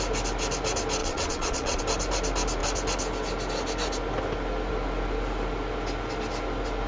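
Alcohol-based Promarker nib scrubbing on paper in rapid, even back-and-forth colouring strokes. They stop a little past halfway, and a few lighter strokes follow near the end.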